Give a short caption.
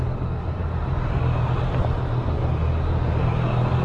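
Motorcycle engines running at low revs as motorcycles roll slowly past.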